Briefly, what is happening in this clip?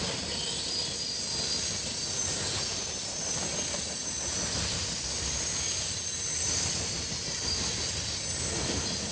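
CSX mixed freight train's cars rolling past at speed: a steady rumble of steel wheels on rail with a high-pitched, wavering wheel squeal and clicking from the wheels over the rail joints.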